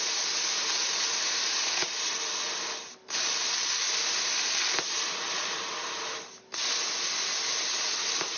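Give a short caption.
Handheld plasma cutter's arc hissing loudly as the torch cuts through sheet metal, cutting out and restarting in six brief breaks.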